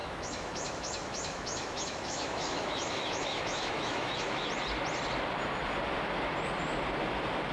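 A small bird calls a quick run of about sixteen short, high, downward-sweeping notes, roughly three a second, for about five seconds. Under it a faint, steady rumble slowly grows louder as an EF81 electric locomotive hauling old-type passenger coaches approaches.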